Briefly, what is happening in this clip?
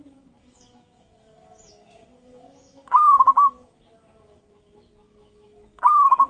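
Zebra dove (local perkutut) cooing.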